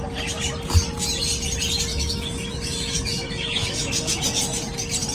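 Many small birds chirping rapidly and continuously over a steady low hum, with one soft thump about half a second in.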